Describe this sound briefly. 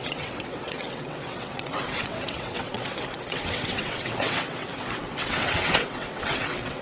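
Plastic courier mailer bag crinkling and rustling as it is handled and pulled off a cardboard box.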